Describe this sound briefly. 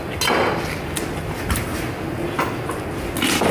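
Knocks and thuds of a whole lamb carcass being handled and cut on a cutting board: a few sharp knocks.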